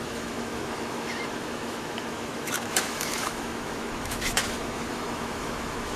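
Steady mechanical hum with a constant low drone, like a motor running nearby, with a few short crackling clicks about two and a half and four and a half seconds in.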